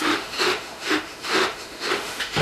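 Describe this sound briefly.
Crushed ice being crunched and chewed in the mouth. It comes in bursts of crackly crunching, with short pauses between mouthfuls.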